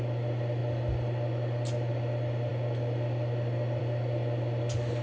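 Steady low hum, with a few short clicks of a computer mouse: one about two seconds in and two near the end.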